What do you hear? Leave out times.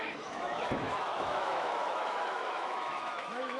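Spectators cheering and shouting around a grappling match.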